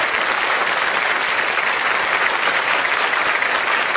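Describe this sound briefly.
Studio audience applauding steadily.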